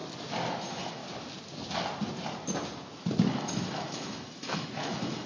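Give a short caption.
Paint mare's hoofbeats thudding irregularly in the soft dirt footing of an indoor arena as she canters and gallops loose.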